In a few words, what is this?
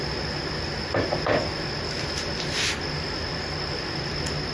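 knocks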